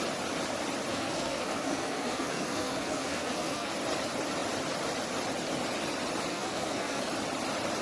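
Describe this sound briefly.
A small waterfall plunging into a rock pool: a steady, even rush of falling water that does not change.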